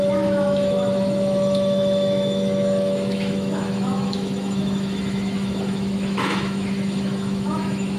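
Steady low hum with a few faint, brief sounds over it, and one sharp click about six seconds in.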